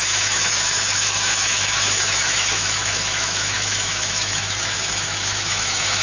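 Chana dal vadas deep-frying in hot oil in a kadai: a steady sizzle.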